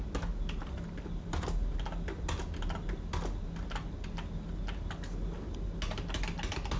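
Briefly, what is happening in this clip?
Computer keyboard typing: faint, irregular key clicks in quick runs with short pauses.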